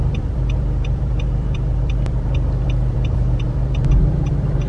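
Car engine running with a steady low hum inside the cabin, while the turn-signal indicator ticks evenly about three times a second.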